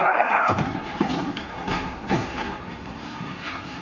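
A loud, short yell with a wavering pitch in the first moment of a staged fight. It is followed by scuffling and several short knocks as a man is wrestled down onto a concrete floor.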